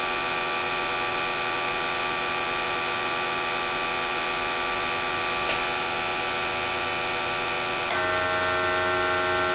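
Steady electrical hum from a Honeywell IQ Force docking station during its zero calibration. About seven and a half seconds in, a click sounds and the hum changes tone as the dock switches over to applying gas for the bump test.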